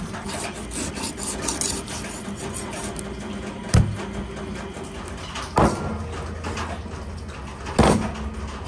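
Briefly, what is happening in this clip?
A raw whole goose handled and cut with a knife on a wooden cutting board.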